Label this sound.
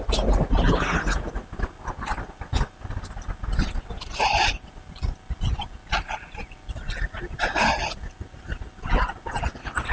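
breathing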